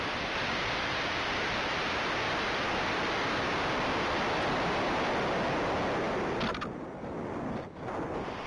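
Loud, steady rush of air over the microphone of a camera riding a high-power model rocket in flight. About six and a half seconds in there is a short click, and the rush drops to a quieter, gustier wind noise.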